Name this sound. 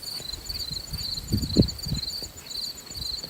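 footsteps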